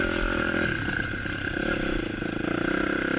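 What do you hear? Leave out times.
Dirt bike engine running under way on a trail.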